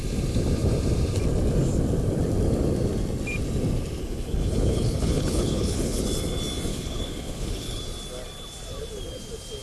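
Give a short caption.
Twin 64 mm electric ducted fans of an Arrows F-15 model jet whining in flight.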